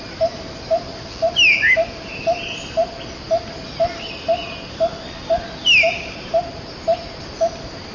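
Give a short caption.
Forest sounds.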